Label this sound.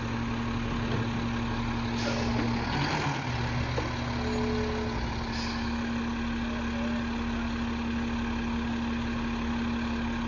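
garbage truck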